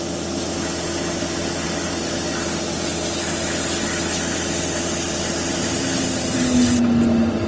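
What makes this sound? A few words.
airbrush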